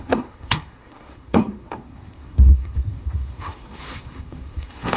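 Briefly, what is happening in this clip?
Car door handle clicking and the door opening.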